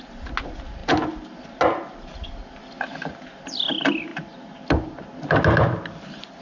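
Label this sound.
bolts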